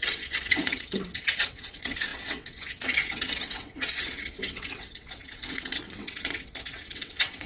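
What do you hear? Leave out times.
Sausage stuffer pushing seasoned pork and cabbage filling through its filling tube into casing: quiet, irregular wet squelching and small crackles as the casing fills and slides off the tube under the hand, with a few soft thuds.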